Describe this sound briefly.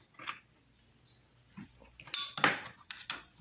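Scattered light clicks and scrapes of small metal fan-motor parts being handled and pressed together as a ball bearing is pushed into its seat against a spring retaining clip.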